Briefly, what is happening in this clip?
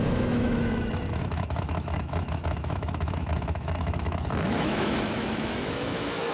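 Procharger-supercharged Chevy Nova drag car at full throttle on a pass.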